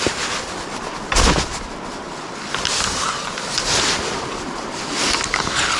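Steady outdoor background hiss with a heavy bump on the microphone about one and a half seconds in and a few light clicks later on.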